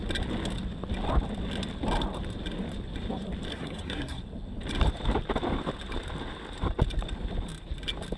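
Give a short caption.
Wind rushing over the action camera's microphone and tyres rumbling on a dirt trail as a YT Tues downhill mountain bike descends, with frequent rattles and knocks from the bike over rough ground.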